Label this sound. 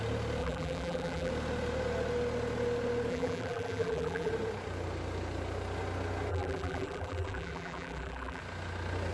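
forklift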